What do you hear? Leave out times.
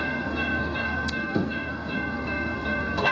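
An approaching freight locomotive's air horn blows the grade-crossing signal.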